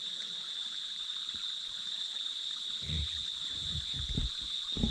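Insect chorus at dusk: one steady, high-pitched drone that does not change. From about three seconds in, low knocks and rumbles join it.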